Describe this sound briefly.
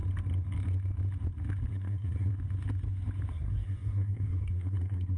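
Wind buffeting the microphone of a bicycle-mounted action camera while riding, a loud steady low rumble.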